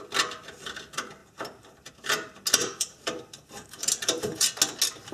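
Ratcheting wrench clicking in short irregular runs as it turns a tight bolt in a cramped spot, the clicks coming quicker near the end.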